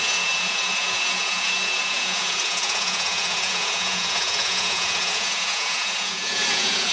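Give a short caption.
Cordless Worx drill spinning a sharpening stone against the steel edge of a lawnmower blade: a steady motor whine over the grinding of stone on metal.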